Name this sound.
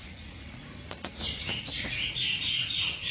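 bird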